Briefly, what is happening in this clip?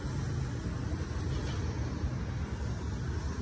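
Street traffic.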